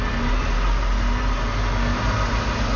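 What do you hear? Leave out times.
Semi-truck's diesel engine running as the truck pulls forward, heard from inside the cab.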